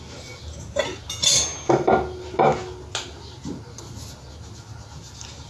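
Hands rolling banana turon in a spring roll wrapper on a ceramic plate: a handful of knocks and rubbing rustles against the plate in the first three seconds, the loudest about one and a half seconds in, two of them leaving a short ring from the plate.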